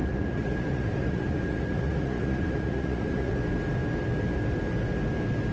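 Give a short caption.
Loud, steady, low rumbling roar with a constant high-pitched tone running through it, unchanging throughout.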